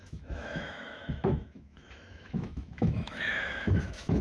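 Breathing close to the phone's microphone in a small room, with a few short thumps, about one and a half seconds in and twice near the end.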